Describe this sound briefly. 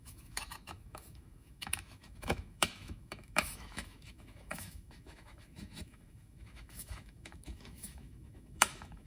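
Screwdriver and pick tips prying and scraping at a plastic piece wedged tightly in the aluminium housing of a BMW fuel filter and pressure regulator: irregular clicks and short scrapes.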